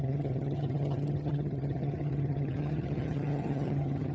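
ATV engine running steadily under way on a dirt trail, heard from the rider's seat, with a fast even firing pulse and no change in pace.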